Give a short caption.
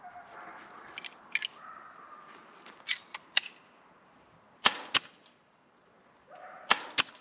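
Power drill driving self-tapping screws through reclaimed corrugated metal roofing, in two loud spells of motor whine and rattling metal.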